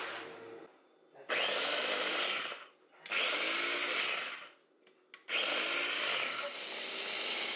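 Small electric mini food processor (press-top chopper) pulsed three times, its motor running with a steady whine. The third run lasts longest. It is puréeing baked sweet potato with breast milk into a liquid baby-food purée.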